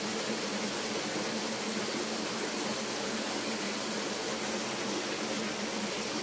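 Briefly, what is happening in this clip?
Shallow stream running over stones, a steady rush of water.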